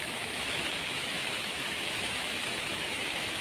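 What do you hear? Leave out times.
Floodwater rushing loudly and steadily through the dam's open spillway gates, a continuous churning roar of water.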